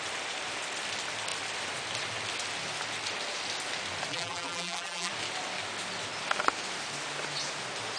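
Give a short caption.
Heavy rain falling steadily: a dense, even hiss with many small drop hits.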